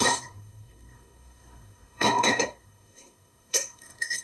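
A metal spoon clinking against an enamel pot and a small glass jar as thick strawberry jam is spooned into the jar. There are a few short clinks with a brief ring, then a cluster of lighter ticks near the end.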